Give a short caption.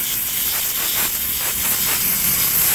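Water jet from a spray gun hissing steadily as it blasts the fins of a dirty car air-conditioning evaporator.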